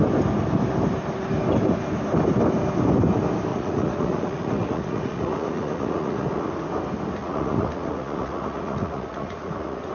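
Network Rail New Measurement Train passing: class 43 HST diesel power car 43062 rumbling by, then its Mk3 coaches rolling past on the rails. The noise is loudest and most uneven in the first three seconds, then settles into a steadier rumble that slowly fades.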